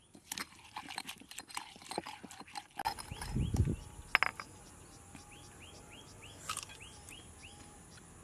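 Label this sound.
mortar and pestle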